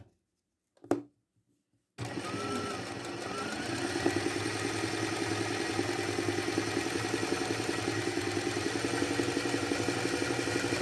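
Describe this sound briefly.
Sewing machine stitching free-motion embroidery while the fabric is guided by hand.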